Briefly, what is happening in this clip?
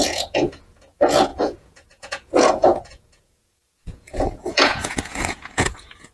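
Wrench tightening a half-inch fastener behind a welder's side panel.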